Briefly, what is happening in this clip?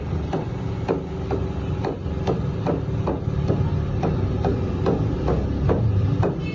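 Heavy cleaver chopping raw mutton into mince on a wooden log chopping block.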